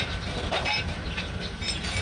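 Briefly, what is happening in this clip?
Metal tools and parts clinking and knocking against a tractor gearbox's metal casing during hand work. The sharp clinks come singly or in quick pairs at irregular intervals over a low steady background rumble.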